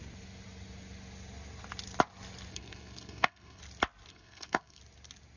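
A car tyre rolling over chocolate sachet packets on concrete, crushing them: a few sharp cracks and pops, the loudest about two seconds in and three more at roughly half-second to one-second gaps, over the car's low steady hum.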